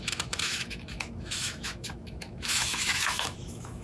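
Paper pages of a hardcover picture book being turned by hand: a few soft rustling, sliding swishes with light clicks.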